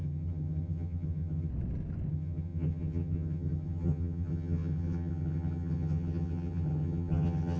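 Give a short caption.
Car driving on an unpaved, rutted dirt road, heard from inside the cabin: a steady low rumble of engine and tyres on the rough surface.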